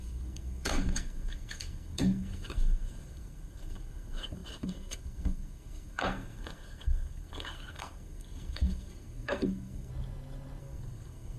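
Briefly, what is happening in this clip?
Cardboard trading-card box being opened and handled: scattered sharp taps, clicks and scrapes of cardboard as the box comes out of its sleeve and the lid comes off, over a faint low hum.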